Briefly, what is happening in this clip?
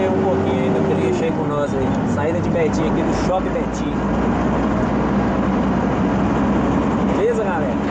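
Truck engine and road noise heard inside the cab while driving. The engine note holds steady.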